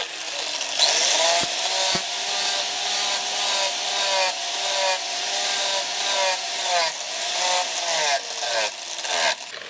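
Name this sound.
angle grinder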